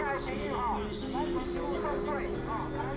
Zhongshan S. Rd., Taipei City - Protest
Protest, Sony PCM D50 + Soundman OKM II